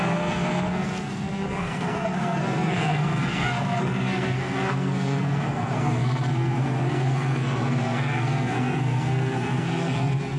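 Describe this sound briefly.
Several racing cars' engines running hard as they lap an oval track, their pitches rising and falling across one another as each driver accelerates and backs off, over a steady low drone.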